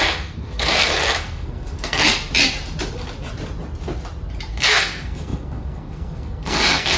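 Packing noise as a folded wheelchair is packed for shipping: about six short rustling, scraping bursts a second or two apart, the loudest about five seconds in.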